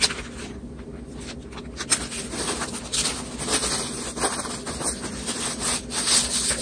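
Plastic cling wrap crinkling and rustling as it is rolled up around piped buttercream into a log. The crinkling gets busier from about two seconds in, over a faint steady hum.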